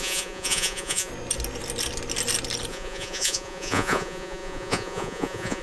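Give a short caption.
Microphone being handled close up as its fallen stand mount is fiddled with.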